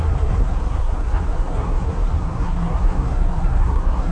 Soundscapes > Urban
Nearby Industrial Highway
Taken in a small trench in a nature walk nearby a busy highway with heavy trucks and trains passing through.
Machinery, Highway